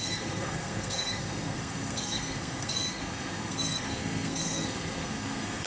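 An LED ceiling fan light's receiver beeping once for each remote-control button press, six short high beeps in all, over the steady whoosh of the fan running. A sharp knock comes right at the end.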